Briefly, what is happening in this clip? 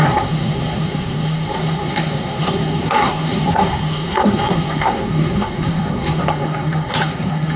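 Scattered light clicks and knocks of a thick 4-gauge copper battery cable being handled and pulled out to length against a wooden workbench and mower chassis.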